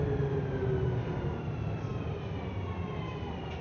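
Tokyu 3000 series train's Hitachi IGBT VVVF inverter and traction motors whining in several falling tones over the rumble of the wheels, heard from inside the car. The pitch drops as the train slows under braking.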